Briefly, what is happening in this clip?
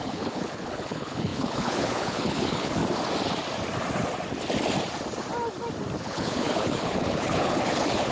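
Small waves breaking and washing up on a pebble beach.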